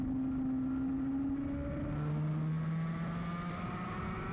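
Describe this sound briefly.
Honda CBR1000 sportbike's inline-four engine running hard at high revs, its note rising under acceleration and dropping at gear changes and braking several times, with wind rush over the bike.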